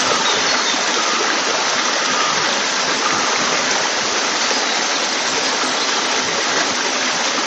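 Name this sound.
water noise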